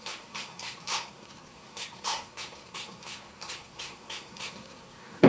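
Pump spray bottle of Bumble and Bumble Surf Spray being pumped over and over onto damp hair, a quick run of about fifteen short hissing spritzes at roughly three a second, with a brief pause between the first few and the rest. Near the end there is a single louder thump.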